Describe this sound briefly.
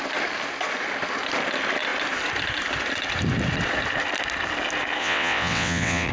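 Mountain bike rolling over a gravel and sand trail: tyres crunching and the bike rattling with many small clicks and knocks.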